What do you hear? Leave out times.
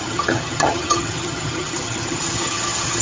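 A spatula stirring and scraping a frying onion-tomato masala around an aluminium pressure cooker.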